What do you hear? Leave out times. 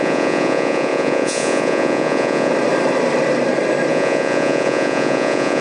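Engine-driven tree-crew machinery running steadily.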